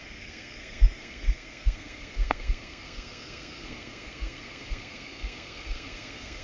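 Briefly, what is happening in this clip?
Steady rush of waterfall water.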